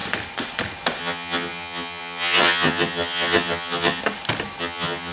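A squeegee pressed and drawn over wet window tint film on a car door's glass, pushing the water out from under the film: a run of irregular sharp ticks and clicks, two or three a second, with a couple of short scraping swishes.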